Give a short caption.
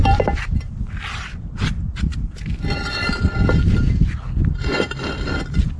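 Concrete retaining-wall blocks being handled and set on a gravel base.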